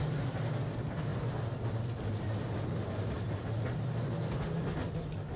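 Electric Sóller tram running along its track, heard from aboard the car: a steady low hum with wheel-on-rail running noise.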